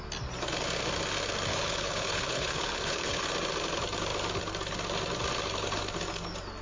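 Domestic sewing machine running fast as it stitches a folded hem, a dense, steady mechanical rattle that starts about half a second in and stops about a second before the end.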